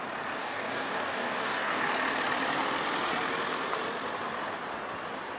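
A van driving past, its engine and tyre noise swelling to a peak about one and a half seconds in and then fading.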